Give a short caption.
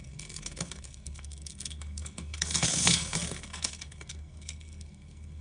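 A blade cutting through a scored bar of dry soap, the small cubes crunching and crackling off in bursts with quieter pauses between.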